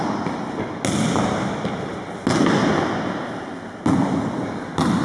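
Sharp slaps of bare hands striking an indiaca, a feathered hand shuttlecock, in a rally: five hits about one to one and a half seconds apart, each ringing out in a long echo of the sports hall.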